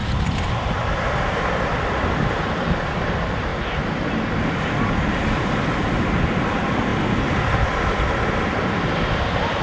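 Steady wind buffeting the microphone with a low rumble, over the wash of ocean surf breaking on the beach.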